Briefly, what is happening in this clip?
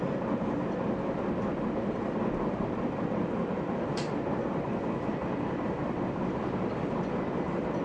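Nagoya Municipal Subway 3050 series train running between stations, heard from inside the car: a steady rolling rumble of wheels and motors with faint steady tones.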